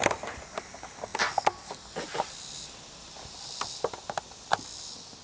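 Scattered soft knocks and rustles of people shifting about on a hard floor, with no voices.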